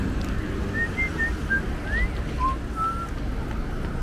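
A loose string of short whistled notes at changing pitches, one of them a quick upward slide, over a steady low rumble of wind and road noise from the moving bike.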